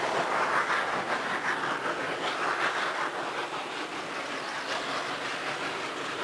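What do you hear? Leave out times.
A train running on rails.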